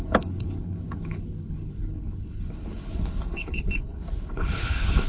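Steady low rumble of wind on the microphone, with a few small knocks of fish and gear being handled in a kayak. Three quick high beeps sound about three and a half seconds in, and a rush of noise comes near the end.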